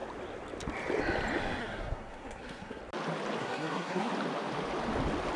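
Creek water rushing over a shallow riffle, steady and even after a cut about three seconds in. Before the cut there is splashing around a wading angler and a sharp knock at the very start.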